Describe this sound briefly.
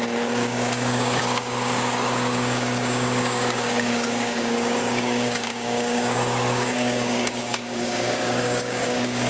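Bosch Rotak 32 corded electric lawnmower running, its motor giving a steady hum while the rotary blade cuts through grass and weeds.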